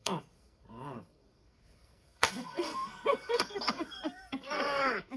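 A couple of short muffled hums, then a single sharp slap of a flour tortilla against a face about two and a half seconds in, followed by stifled laughter through a mouthful of drink.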